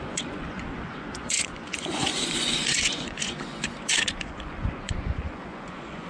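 Spinning reel being cranked while reeling in a hooked carp: the whirr of the reel's gears, broken by irregular sharp clicks and scrapes.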